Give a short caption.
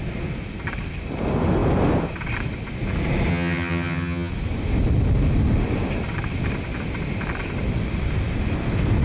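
Low, uneven rushing and rumbling of air buffeting the rocket and its onboard microphone high in the thin upper atmosphere.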